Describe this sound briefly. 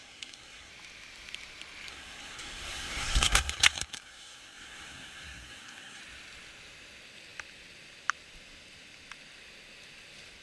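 Whitewater rushing and sloshing around a kayak as it is paddled down a rapid.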